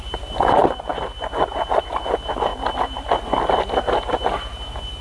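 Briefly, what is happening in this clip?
Clothes being washed by hand on a concrete slab.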